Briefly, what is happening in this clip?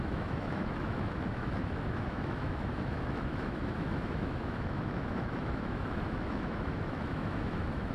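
Steady rush of wind and airflow buffeting the microphone of a camera mounted on a Bixler 3 foam RC plane in flight, with no clear motor whine. It is unbroken, heaviest in the low range, and even in level throughout.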